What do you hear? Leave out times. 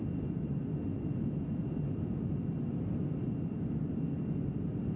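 Steady cabin roar of an Airbus A320-200 in flight, engine and airflow noise heard from inside the passenger cabin, with a faint steady high whine over it.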